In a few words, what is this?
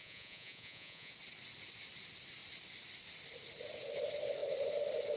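insects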